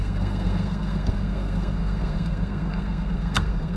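Bass boat's outboard motor idling steadily, a low even hum. A single sharp click about three and a half seconds in.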